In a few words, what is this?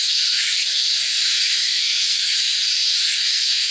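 insects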